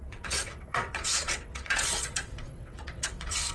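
Hand tools on metal: irregular clicks and clinks of a wrench working a fastener on a motorcycle frame, with one sharp clink about half a second in.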